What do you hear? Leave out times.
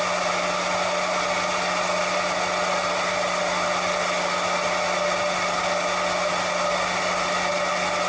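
A hair dryer running steadily without a break: an even blowing rush over a constant low hum.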